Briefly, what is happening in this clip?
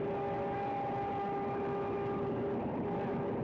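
WDP4 diesel locomotive's air horn sounding in long, near-continuous blasts with a few short breaks, over the rushing rumble of express coaches passing at speed.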